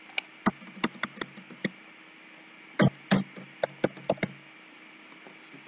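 Computer keyboard keystrokes typing a word: a run of quick clicks in the first two seconds, then a second, louder run about three seconds in.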